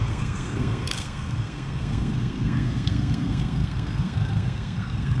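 Low rumble that grows louder from about two seconds in, with one sharp click about a second in and a few faint high chirps.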